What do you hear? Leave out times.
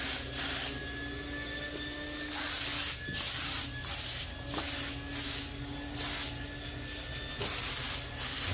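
An electric motor supplying air to the paint spray gun spins up to a steady whine.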